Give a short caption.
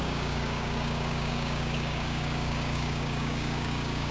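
Kohler petrol engine on a Woodland Mills HM130 bandsaw mill running at a steady speed.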